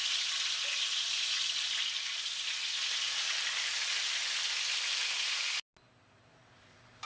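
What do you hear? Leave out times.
Marinated chicken sizzling loudly in hot oil in a kadhai.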